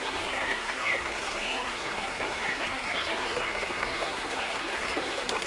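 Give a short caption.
Steady rushing of running water, like a stream.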